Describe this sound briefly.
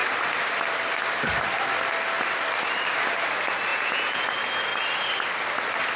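A large audience applauding steadily, a dense patter of many hands clapping.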